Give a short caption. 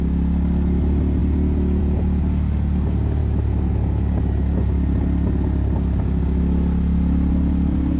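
2019 CF Moto 450L ATV's single-cylinder engine running as the quad is ridden along.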